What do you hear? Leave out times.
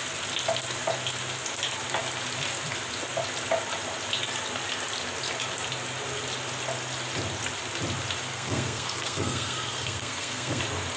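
Pastry-wrapped chicken fingers deep-frying in oil in an iron karahi: a steady crackling sizzle with scattered small pops, over a low steady hum.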